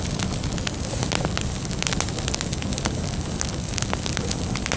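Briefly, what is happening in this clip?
Wood fire crackling in a fireplace.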